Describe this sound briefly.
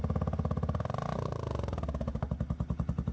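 Motorcycle engine idling with repeated throttle blips, the revs rising and falling several times.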